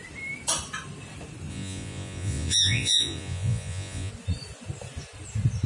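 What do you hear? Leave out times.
Green leafbird (cucak ijo) singing.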